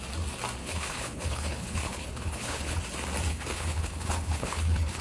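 Tissue paper crinkling and rustling in irregular handfuls as a small item is unwrapped from it, over a low steady hum.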